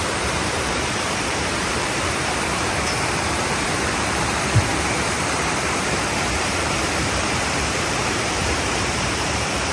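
Steady rush of a small rainforest creek cascading over rocks, with a single low thump near the middle.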